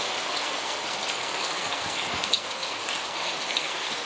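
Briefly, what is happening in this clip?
Heavy rain falling steadily, with scattered close taps of drops striking nearby surfaces.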